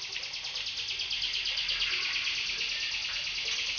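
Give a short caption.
Juvenile white-rumped shamas, about two months old, singing a continuous fast, high chatter.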